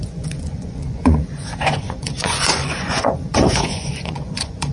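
Picture book being opened and its pages turned: faint paper rustles and a few short swishes and light taps against the table.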